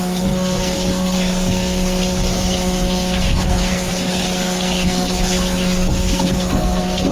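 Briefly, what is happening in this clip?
A steady motor hum with rushing, splashing water over it.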